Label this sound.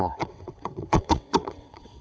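air rifle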